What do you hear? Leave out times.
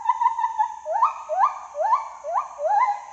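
Lar gibbon singing.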